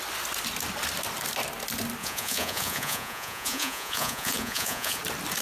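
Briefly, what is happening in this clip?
Shallow water splashing and sloshing as someone wades through a nearly drained fish tank with a landing net, with scattered sharp clicks and knocks.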